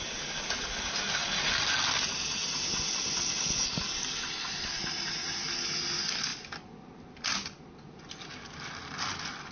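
Plarail battery-powered toy train running on plastic track: a steady motor whir and wheel rattle that swells about one and a half seconds in, then stops about six seconds in. Two sharp plastic clicks follow as the toy train is handled on the station track piece.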